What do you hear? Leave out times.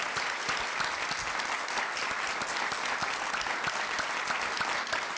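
Large audience applauding.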